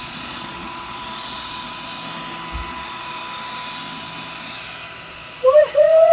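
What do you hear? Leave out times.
Small battery-powered desk vacuum running steadily as it is moved over a desk picking up glitter: an even suction hiss with a thin high whine.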